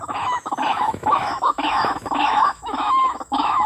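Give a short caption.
White-breasted waterhen calls.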